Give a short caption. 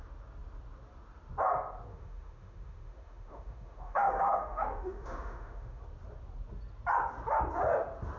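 A dog barking in kennels: a single bark.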